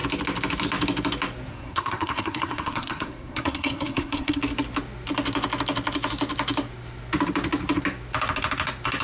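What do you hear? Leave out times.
Typing on a Royal Kludge RK96 mechanical keyboard, its stock RK red linear switches under thin ABS keycaps on a solid metal plate: a fast run of keystroke clacks.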